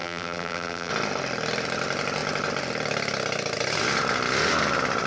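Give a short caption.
Home-built 450cc two-cylinder engine made from Yamaha Scorpio parts, running on a stand with no exhaust pipes fitted.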